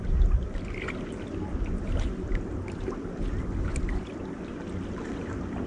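Wind buffeting the microphone in an uneven low rumble, with small waves lapping and trickling against the rocky shore. The wind rumble dies down about two-thirds of the way through, leaving the faint lapping.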